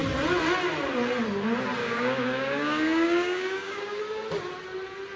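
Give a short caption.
Sport motorcycle launching down a drag strip: the engine revs up sharply.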